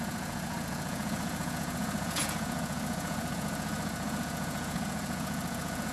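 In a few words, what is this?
model locomotive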